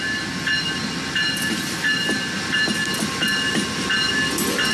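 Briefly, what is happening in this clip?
An Amtrak train hauled by GE P42DC Genesis diesel locomotives rolls past, its engines running.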